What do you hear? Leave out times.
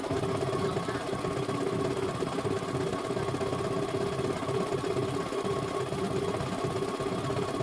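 CNY E900 computerised embroidery machine stitching a design: the needle runs in a fast, steady rhythm over a motor hum.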